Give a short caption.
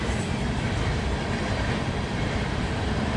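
Union Pacific manifest freight train rolling past, a steady noise of its wheels on the rails.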